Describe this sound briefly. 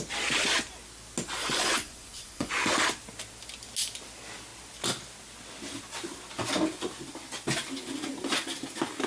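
Boxes and packaging being handled.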